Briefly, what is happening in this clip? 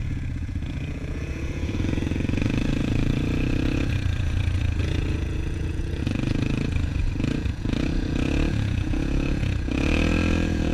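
Dirt bike engine running under load and revving as it rides, its pitch rising and falling, heard from the rider's helmet.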